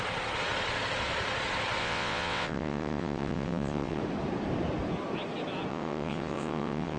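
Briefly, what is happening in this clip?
Steady outdoor vehicle noise in three stretches that change abruptly. First comes a moderate hum.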